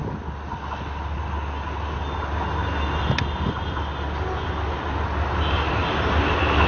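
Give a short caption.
Silk City Express passenger train running on the tracks: a steady low rumble with wheel and rail noise.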